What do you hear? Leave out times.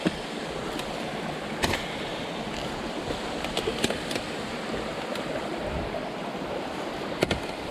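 Steady rush of a creek flowing over rocks, with scattered knocks and scuffs from a hiker's hands and feet on the rocks.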